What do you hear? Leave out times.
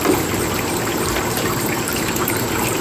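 Steady rushing hiss.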